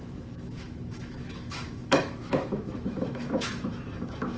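Wooden tenon being worked in and out of a mortise during a test fit: a handful of sharp wooden knocks and creaks, the loudest about two seconds in.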